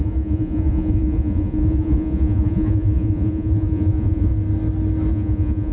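Cabin noise of a Southwest Boeing 737 rolling along the ground: steady jet engine rumble with a constant hum, neither rising nor falling.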